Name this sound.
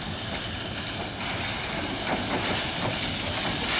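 steam train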